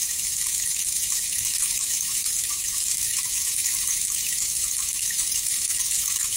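Rainstick held upright, its fill trickling down inside in a faint, steady patter of many fine ticks, like light rain.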